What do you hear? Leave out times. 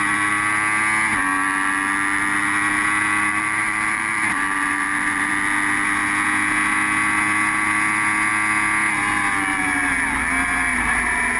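Sportbike engine at high revs, heard from onboard with wind rush.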